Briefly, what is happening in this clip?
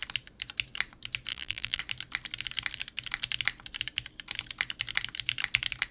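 Continuous fast typing on a Singa Kohaku mechanical keyboard with broken-in, stem-lubed Cherry Hyperglide Black linear switches, an aluminium plate, leaf-spring gasket mount and GMK ABS keycaps: a dense run of key clacks.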